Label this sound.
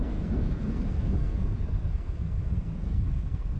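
wind noise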